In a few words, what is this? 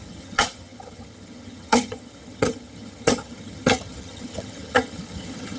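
chopping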